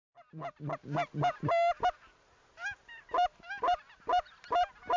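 Geese honking: a quick run of short, pitched honks begins suddenly after a moment of silence, pauses just after two seconds, then goes on in a second regular run of honks.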